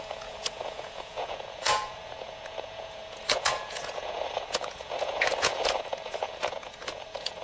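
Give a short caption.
Vintage radio-cassette recorder controls clicking: many sharp small clicks of buttons, switches and slider controls scattered irregularly.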